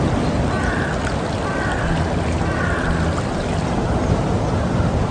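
Shallow river current over gravel: a steady rush of flowing water.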